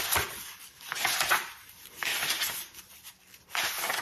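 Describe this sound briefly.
Pages of a jacketed hardcover book being turned and the book handled: short bursts of paper rustling with a few light knocks.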